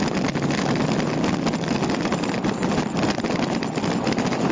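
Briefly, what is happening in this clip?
Wind rushing over the microphone of a bicycle-mounted camera, mixed with road noise while riding.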